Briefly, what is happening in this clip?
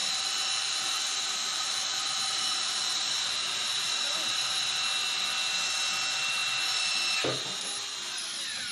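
Hand-held electric drill boring into a metal drum, a steady high-pitched whine.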